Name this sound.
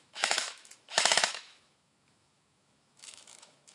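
airsoft gun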